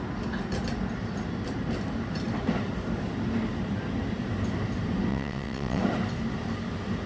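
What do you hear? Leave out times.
Running noise heard inside the cabin of a JR West Special Rapid electric commuter train at speed: a steady low rumble of wheels on rail, with a faint high whine and a few sharp clicks.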